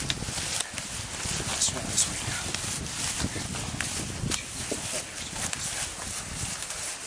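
Several people's footsteps shuffling through dry leaf litter while they carry a heavy timber beam, with wind buffeting the microphone and a few short sharp clicks scattered through.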